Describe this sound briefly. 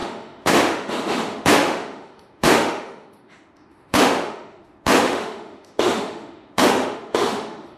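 9mm Glock pistol fired in strings in a large hall, each shot sharp with a ringing echo.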